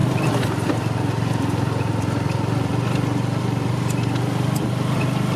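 Small motorcycle engine running steadily at an even speed, with a few faint rattles.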